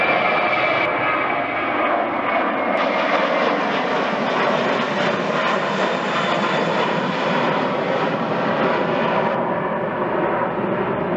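Lufthansa twin-engine jet airliner climbing out after takeoff at full thrust. Its engines give a loud, steady jet roar with whining tones that slowly drop in pitch as it draws away.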